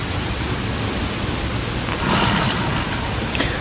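Steady background noise with no siren running, and a brief rustle a little past two seconds in.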